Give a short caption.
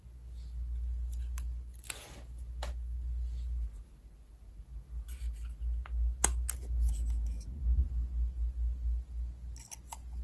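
Hands handling a GoPro Hero 11 action camera and its plastic parts: scattered sharp clicks and scrapes with soft rustling, over a steady low rumble.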